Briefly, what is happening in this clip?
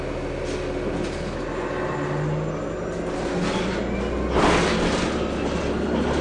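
Orion VII diesel-electric hybrid bus heard from inside the cabin: a steady hum while the bus stands at a stop.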